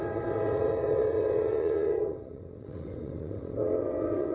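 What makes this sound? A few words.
train horn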